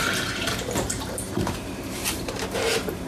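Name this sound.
kitchen faucet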